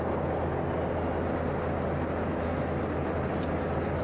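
Steady cabin noise of an airliner in flight: the even rush of the engines and airflow with a low hum beneath, heard from inside the cabin.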